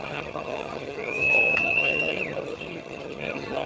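A referee's whistle blown once for just over a second: a single steady high note that slides up at the start and drops away at the end, over the murmur of spectators' and players' voices.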